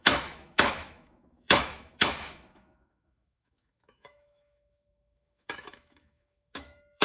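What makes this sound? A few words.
hammer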